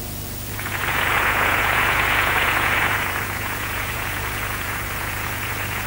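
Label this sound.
noise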